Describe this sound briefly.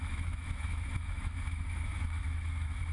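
Yak-52's nine-cylinder Vedeneyev M-14P radial engine running steadily with the aircraft on the ground, heard from inside the cockpit, with air rushing past.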